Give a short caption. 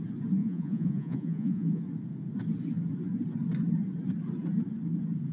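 Steady low background rumble picked up by an open call microphone.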